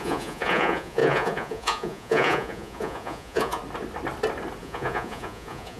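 Irregular knocks and rattles from the lower wheel of a small 9-inch Task Force band saw being tugged and wiggled on its shaft. It stays stuck because the drive belt is still on it.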